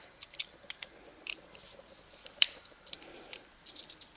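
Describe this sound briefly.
Small screwdriver turning a tiny screw into the plastic battery cover of a toy robot: scattered light clicks and scrapes.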